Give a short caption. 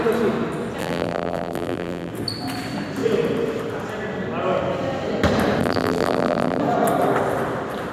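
Table tennis ball clicking off paddles and table a few times, over people talking in the background.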